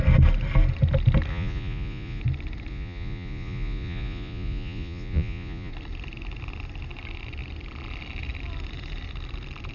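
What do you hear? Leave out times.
Underwater sound picked up by a camera.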